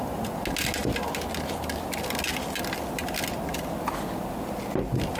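Salt being sprinkled over raw lamb shanks in a roasting tray: a scatter of small light ticks as the grains land, with a single knock about a second in and a sharp click near the end.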